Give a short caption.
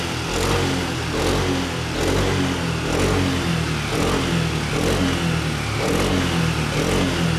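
Yamaha X-Max 250 scooter's single-cylinder four-stroke engine running, its throttle blipped again and again so the revs rise and fall in quick succession.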